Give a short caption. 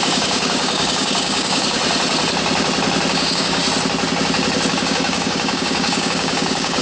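Sawmill band saw cutting a mahogany plank lengthwise: a loud, steady machine drone with a fast, even pulsing.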